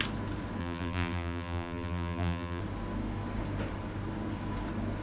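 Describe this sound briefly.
Scattered plastic clicks and snaps from a handheld price-labelling gun being loaded with a new label roll that is still catching.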